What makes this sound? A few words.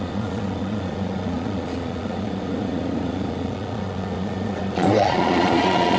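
lathe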